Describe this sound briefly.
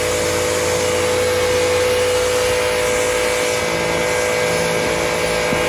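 Sun Joe 3200 electric pressure washer running steadily: a constant motor-and-pump hum under the hiss of the high-pressure water jet blasting a concrete floor.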